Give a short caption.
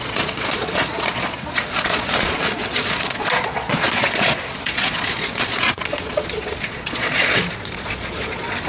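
Hands rubbing and turning a whole raw chicken in an aluminium bowl, with irregular soft knocks, scrapes and rustles, and a cleaver cutting into the bird.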